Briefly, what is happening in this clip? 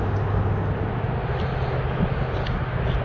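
Road traffic: motor vehicle engines giving a steady low hum.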